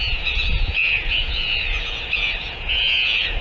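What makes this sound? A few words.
birds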